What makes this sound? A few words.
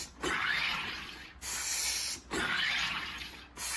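soda maker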